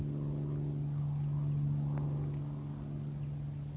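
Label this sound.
hum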